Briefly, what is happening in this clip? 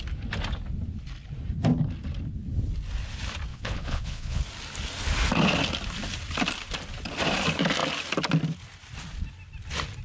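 Ice cubes poured from a plastic bag into a plastic cooler onto a load of fish, clattering and crackling in irregular bursts.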